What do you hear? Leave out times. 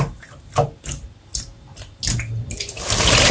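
A pigeon splashing in shallow water in a stainless steel sink: a few small splashes.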